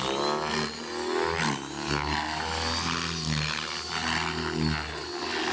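Radio-controlled helicopter flying aerobatic stunts, its rotor and motor sound rising and falling in pitch again and again as it flips and dives, with short swishes from the rotor blades.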